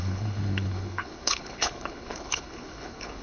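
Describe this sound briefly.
Close-miked crunching and chewing of a crisp-battered Korean cheese corn dog, with irregular sharp crackles of the crust breaking between the teeth.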